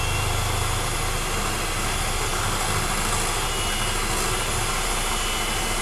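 Handheld electric mixer switching on with a quick rising whine, then running steadily as it blends pumpkin pie filling in a bowl.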